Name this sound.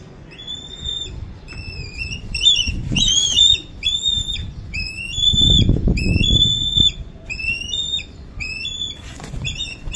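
black kite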